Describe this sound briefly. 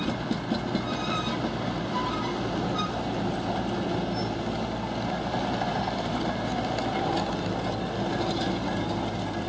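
Ditch Witch XT1600 compact crawler loader running and driving on its rubber tracks, with rattling from the tracks and attachments and a few brief squeaks.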